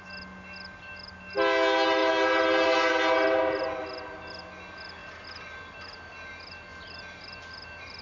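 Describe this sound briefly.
Lead SD40-2 diesel locomotive's multi-chime air horn sounding long, long, short, long, the standard warning for a grade crossing, as the freight train approaches.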